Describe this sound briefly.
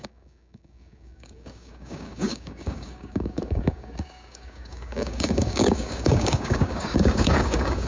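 Cardboard shipping cases of carded toy cars being shifted and opened by hand: rustling and scraping with many sharp knocks and clacks.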